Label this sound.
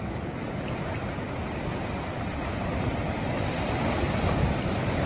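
ocean surf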